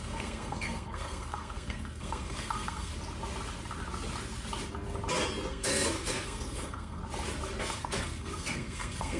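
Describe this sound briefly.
Scattered sharp knocks and light clatters of objects being handled, spread irregularly over a steady low room hum.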